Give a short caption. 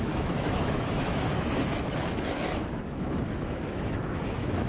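Steady rush of wind buffeting the microphone of a snowmobile riding at speed, with the machine's running noise mixed in underneath.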